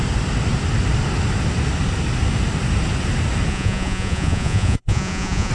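Waterfall rushing steadily over rocks, a constant even roar of falling water. The sound drops out completely for an instant about five seconds in.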